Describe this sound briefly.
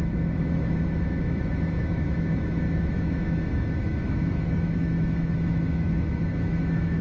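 Steady jet airliner noise from an Airbus A330-300, engine and airflow rumble with a low hum and a few steady high whining tones, holding level without rising or falling.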